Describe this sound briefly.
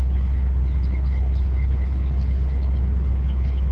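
Steady low rumble with small birds chirping in short calls over it.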